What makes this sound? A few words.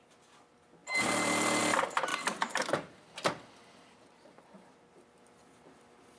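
sewing machine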